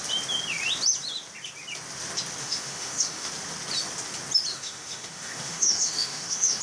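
Young Oriental magpie-robin (kacer) singing in a cage, over a steady hiss of rain. It gives warbling whistled phrases that rise and fall, breaks off for a moment, then gives short sharp upward notes, with a quick cluster of them near the end.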